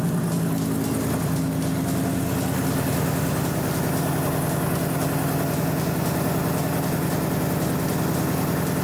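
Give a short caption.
Ford Boss 302's 5.0-litre Road Runner V8 idling steadily at its raised cold idle, shortly after a cold start, with fresh oil just put in.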